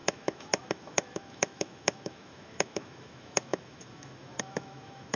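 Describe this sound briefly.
Small tactile push button on a circuit board being pressed over and over, sharp clicks in close pairs.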